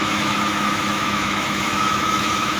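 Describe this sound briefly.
Band saw mill running steadily as a curved log is fed through the blade, with a steady drone and a high whine from the belt-driven saw.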